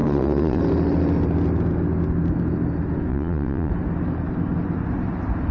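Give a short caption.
Riding noise from a Nanrobot D6+ electric scooter under way: a loud, continuous rush of wind and road noise.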